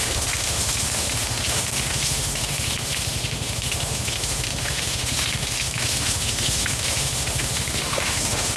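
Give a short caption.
Water spraying from a garden hose and splashing onto plants and the ground, a steady hiss.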